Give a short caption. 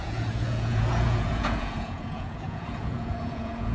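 Heavy diesel engine of a truck crane running at work, its revs rising and falling several times as the hydraulics are worked.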